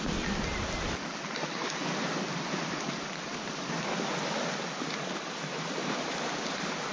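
Steady rain and choppy lake water, an even hiss with scattered faint ticks of drops. A low wind rumble on the microphone stops about a second in.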